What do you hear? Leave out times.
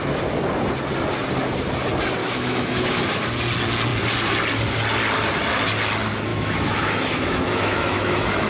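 Avro Lancaster bomber's four Rolls-Royce Merlin piston engines, with two escorting single-engine fighters, droning steadily in a formation flypast.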